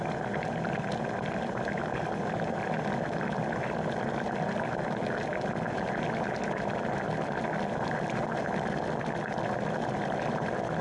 Soundscapes > Indoors
Boiling water on an induction stove
Boiling pot of water on an induction stove, balcony door open. Recorded on a Thronmax MDrill One USB microphone.
hum, bubbling, water, boiling